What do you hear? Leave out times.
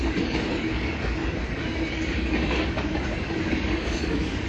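Union Pacific freight train's loaded flatcars rolling steadily past: steel wheels clattering over the rail joints over a continuous rumble and a steady hum.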